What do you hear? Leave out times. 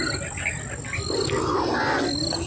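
Birds calling.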